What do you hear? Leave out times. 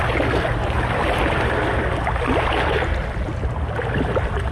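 Outdoor sea-shore ambience.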